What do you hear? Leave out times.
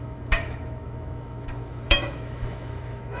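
Hand hammer striking metal: a few scattered knocks.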